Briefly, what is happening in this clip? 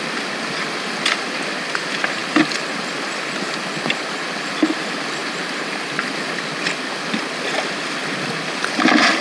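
Shallow creek running over rocks.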